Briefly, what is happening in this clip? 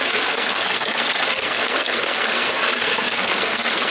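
Shallow mountain stream running over rocks: a steady, even rush of flowing water.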